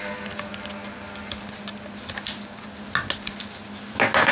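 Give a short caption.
Small handling sounds of bicycle brake pads and their cardboard packaging.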